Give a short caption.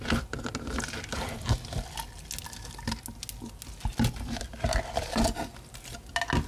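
Blue slime packed with small white foam beads, squeezed and kneaded by hand: an irregular run of crunchy clicks and crackles.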